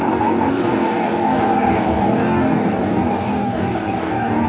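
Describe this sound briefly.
Sportbike engine revving hard during a burnout, its pitch rising and falling several times, with the rear tyre spinning and screeching on the asphalt.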